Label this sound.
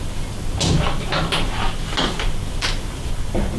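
household knocks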